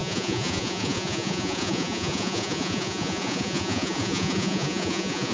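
Industrial air-bubble sweet corn washing machine running: a steady, even rushing noise from its blower fans and water.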